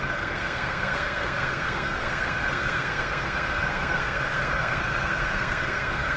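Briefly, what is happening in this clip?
Steady hum of glass-studio blowers and burners with a constant high whine.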